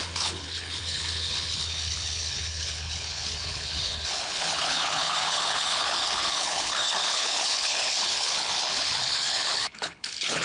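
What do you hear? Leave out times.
Battery-powered Plarail toy trains whirring as their small motors and gearboxes drive them along plastic track.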